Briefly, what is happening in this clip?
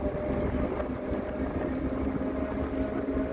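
A motor vehicle's engine running steadily under way, with a continuous hum over road rumble.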